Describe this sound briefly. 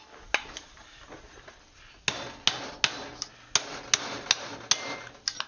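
Hammer blows on the shaft of an old air-conditioner fan motor, driving the rotor out through its aluminum end bell.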